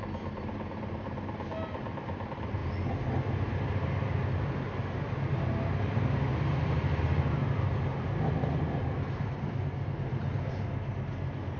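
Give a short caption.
On-board sound of a 2011 NABI 416.15 transit bus with a Cummins ISL9 diesel engine and ZF Ecolife six-speed automatic transmission, running steadily.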